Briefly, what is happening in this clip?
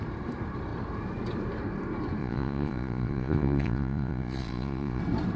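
Garbage truck's diesel engine running as the truck moves off down the street.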